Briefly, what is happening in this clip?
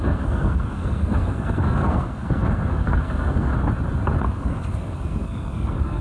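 Wind buffeting the microphone over the rush of choppy sea water alongside a fishing boat, a steady, loud rumble. A faint thin whine wavers above it throughout.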